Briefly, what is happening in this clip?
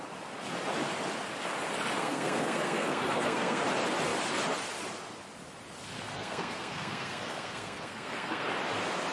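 Surf washing onto a sandy beach.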